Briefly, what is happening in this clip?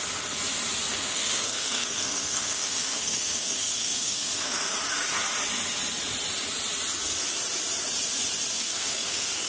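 Compressed-air spray gun spraying a fine mist of paint thinner over an engine block: a steady hiss of escaping air that swells a little now and then.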